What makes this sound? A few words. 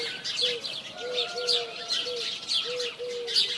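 rooster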